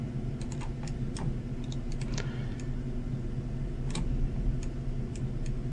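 A dozen or so faint, irregular computer mouse clicks over a steady low hum.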